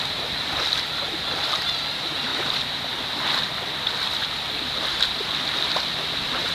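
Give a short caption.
Small waves washing up onto a sandy beach and running back, a steady hiss of moving water broken by frequent small splashes and fizzes.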